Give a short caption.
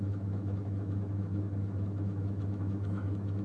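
Electric potter's wheel running with a steady hum, while wet clay and slip swish under the potter's hands as a pot is thrown on it.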